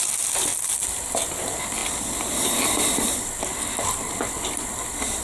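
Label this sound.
eating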